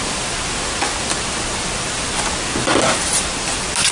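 Handling sounds of cardstock, a metal die and scissors on a craft mat: a faint tap about a second in, a louder rustle and clatter just before three seconds, and a sharp click near the end as the scissors come to the card's corner.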